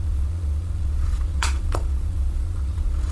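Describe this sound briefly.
Tarot cards being flipped through by hand, card edges sliding and tapping against each other in a faint, irregular series of soft clicks. A steady low hum runs underneath.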